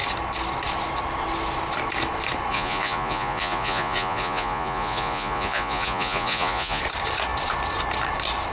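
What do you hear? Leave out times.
A deck of tarot cards being shuffled by hand, heard as a long run of faint, irregular card clicks and flicks.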